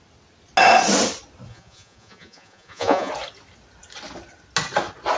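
A single loud clunk about half a second in, then a spoon stirring wet, chunky canned tomatoes, beans and corn in a metal soup pot, with short scrapes and squelches at each stroke.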